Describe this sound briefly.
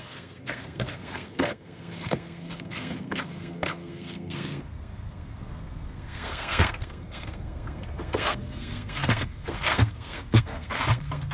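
Irregular scrapes and sharp knocks of hand tools working soil and concrete while preparing concrete piers.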